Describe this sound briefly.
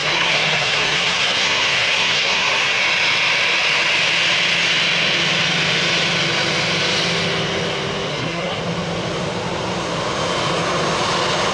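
Airbus A319's twin jet engines running at taxi power as the airliner taxis and turns past close by.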